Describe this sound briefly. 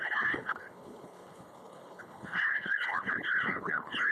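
Emergency dispatch radio traffic from a scanner: several bursts of narrow, tinny voice transmissions.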